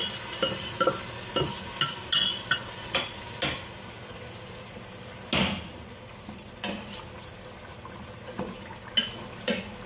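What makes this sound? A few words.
stirring spoon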